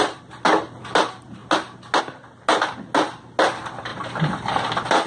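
A run of sharp knocks or claps, about two a second for the first three and a half seconds, then one more near the end.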